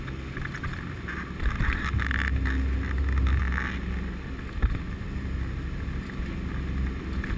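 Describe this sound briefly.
Aircraft engines droning steadily, heard inside the cabin of a transport plane carrying paratroopers.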